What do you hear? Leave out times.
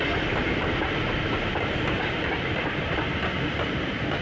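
Steam locomotive hauling a train past, its exhaust beats and the wagons' wheels clattering over the rail joints in a steady, rapid rhythm.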